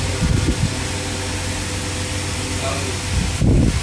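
Steady low hum of a fan or air-conditioning unit, with a few soft low thumps about half a second in and a louder low thump near the end from the phone being handled.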